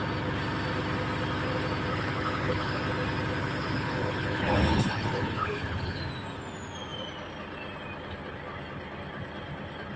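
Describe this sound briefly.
Mitsubishi Fuso 6M70 straight-six diesel idling while its compressor builds air pressure.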